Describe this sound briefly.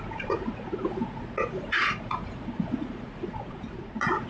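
Wooden spatula stirring and scraping chopped raw vegetables (spring onions, potato, tomato) around a non-stick pan, in several irregular strokes.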